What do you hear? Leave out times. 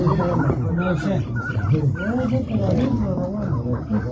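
Chukar partridges calling together, a continuous chorus of overlapping, rising-and-falling calls with no pause.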